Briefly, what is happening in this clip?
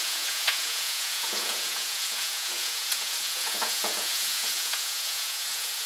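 Chopped onions and tikka masala spice sizzling steadily in a frying pan as they are stirred with a silicone spatula, with a few short knocks of the spatula against the pan.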